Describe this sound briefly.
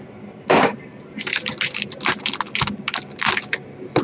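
Sealed trading-card boxes handled by hand: irregular bursts of crinkling plastic wrap and cardboard being tapped, slid and set down.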